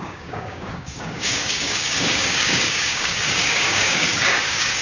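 A loud, steady hiss that comes on suddenly about one and a half seconds in and holds without change.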